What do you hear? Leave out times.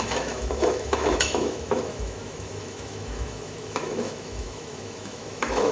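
Wooden spoon stirring thick chili spice paste as it sautés in an enamel pot, with irregular scrapes and knocks against the pot and a faint frying sizzle.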